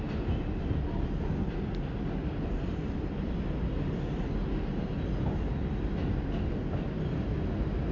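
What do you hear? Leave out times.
R142 subway train running at speed through the tunnel, heard from inside the car: a steady rumble of wheels on rail.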